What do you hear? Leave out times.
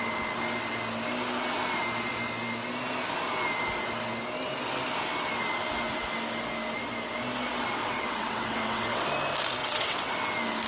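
Shark Navigator upright vacuum cleaner running steadily on carpet, its motor tone wavering slightly as it is pushed back and forth.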